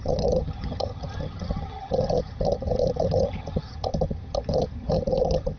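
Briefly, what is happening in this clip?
Typing on a computer keyboard in several short bursts, with brief pauses between them.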